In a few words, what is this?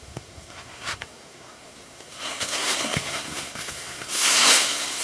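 rake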